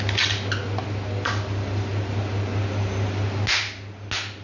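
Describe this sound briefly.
Knife and meat being handled on a plastic cutting board while trimming a cut: a series of sharp knocks and clicks.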